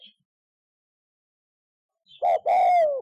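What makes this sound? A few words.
spotted dove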